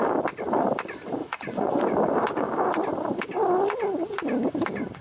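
Sharp clicks repeating about twice a second over steady outdoor background noise.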